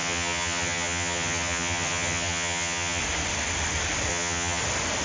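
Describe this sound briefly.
Steady rush of water falling and splattering down an artificial rock waterfall, an even rain-like hiss with no breaks.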